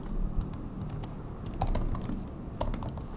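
Typing on a computer keyboard: scattered, irregular keystrokes.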